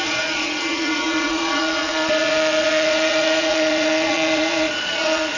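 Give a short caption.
Stepcraft CNC router's spindle whining at a steady pitch as its bit cuts walnut.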